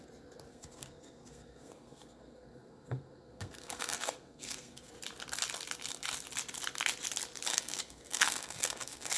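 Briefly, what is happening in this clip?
A trading card pack's wrapper being torn open and crinkled.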